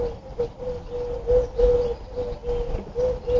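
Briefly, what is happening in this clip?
Pigeon cooing.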